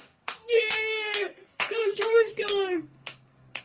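One person clapping a few slow, scattered claps while letting out two long, high-pitched cheering whoops; the voice stops about three seconds in and a couple of last claps follow.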